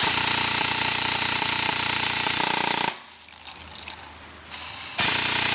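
E&C 302S M4-style airsoft electric gun with speed-tuned internals firing on full auto: one long burst of about three seconds, then a shorter burst of just over a second near the end.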